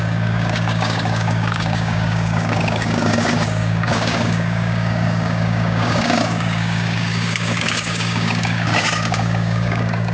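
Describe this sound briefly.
Yanmar 1155 tractor's diesel engine running steadily under load while it drags an earth-working implement through stony soil, with scattered knocks and clanks from the implement and stones.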